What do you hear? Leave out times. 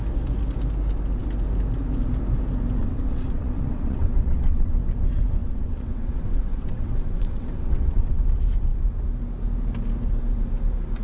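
Road and drivetrain noise inside the cabin of a 2023 Chevrolet Colorado ZR2 pickup driving and slowing down.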